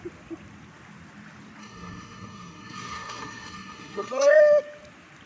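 Swimming-pool water lapping softly. About three and a half seconds in, a loud held voice-like call, one pitched note lasting under a second. Near the end come a few shorter rising-and-falling notes.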